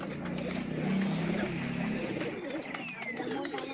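Several red-tailed fancy pigeons cooing in a loft, their low warbling coos overlapping, with scattered short clicks and rustles of movement.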